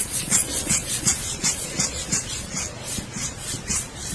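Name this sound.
air blower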